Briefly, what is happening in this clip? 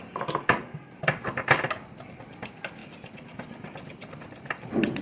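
Metal spoon stirring a wet paste of coffee powder and gram flour in a ceramic bowl, scraping and clinking against the bowl's sides in short spells a few times.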